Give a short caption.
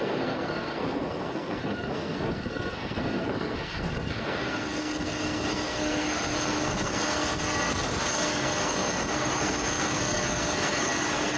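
Boeing 767-300ER's twin turbofan jet engines running at taxi power.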